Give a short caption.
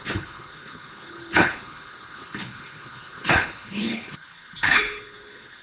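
A chef's knife chopping tomatoes on a wooden cutting board.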